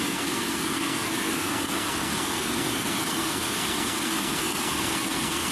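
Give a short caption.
Risense CF-370 rollover car wash machine running through a wash cycle: its brushes spin against the car amid water spray, a steady rushing hiss over a constant motor hum.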